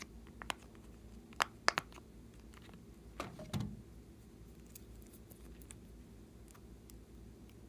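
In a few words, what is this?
pop-it toy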